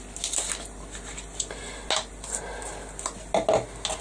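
Small plastic screw lid twisted off a jar of metallic craft paint and set down with the jar on a cutting mat: scattered small clicks, a sharp click about two seconds in and a louder pair of knocks near the end.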